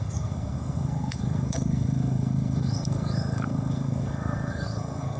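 Small birds chirping a few short rising notes over a steady low rumble, with two sharp clicks close together about one and a half seconds in.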